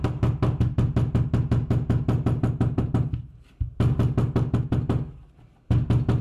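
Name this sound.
rasp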